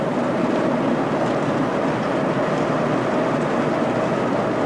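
A steady, even drone of noise with no distinct events, like running machinery.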